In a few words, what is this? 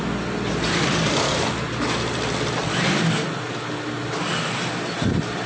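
sewing machine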